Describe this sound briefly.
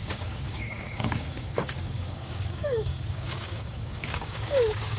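Steady high-pitched drone of a chorus of insects, unbroken throughout.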